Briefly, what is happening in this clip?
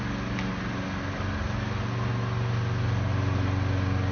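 Walk-behind gas lawn mower engine running steadily as the mower is pushed across grass.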